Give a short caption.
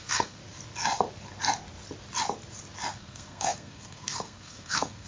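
Frozen sponge crunching as it is worked by hand.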